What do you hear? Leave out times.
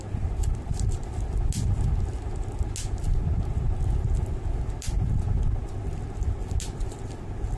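Handling noise from a hand holding and scrolling a smartphone.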